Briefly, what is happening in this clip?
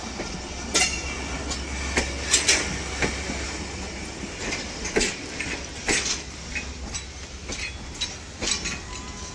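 Passenger train rolling past at a station: a steady low engine hum with irregular clicks and clanks of wheels over rail joints.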